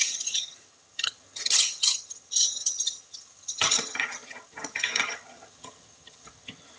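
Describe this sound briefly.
Small metal parts of a Sargent pin-tumbler lock cylinder clicking and rattling as it is taken apart by hand, with parts set down on a plastic tray. A few separate sharp clicks come first.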